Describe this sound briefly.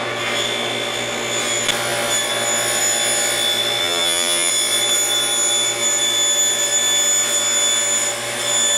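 Table saw running steadily as its spinning blade is raised up through the plywood base of a crosscut sled, cutting a kerf.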